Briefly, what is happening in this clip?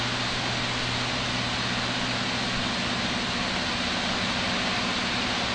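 Steady background hiss with a low, steady hum underneath; no voices or distinct events.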